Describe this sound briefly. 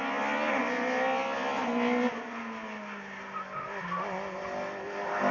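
Several rally cars driven hard on special stages, engines revving at high throttle with the pitch climbing and dropping through gear changes and passes.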